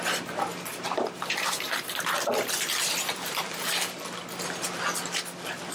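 Papers being rustled and handled at a table, with scattered crinkles and a few soft knocks, over a faint steady hum.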